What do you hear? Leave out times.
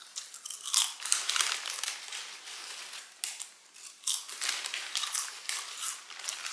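Close-up crinkling of a small plastic snack wrapper handled in the fingers.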